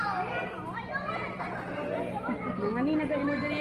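Many children's voices calling out at once and overlapping: an audience shouting answers to a question. A man's voice cuts in near the end.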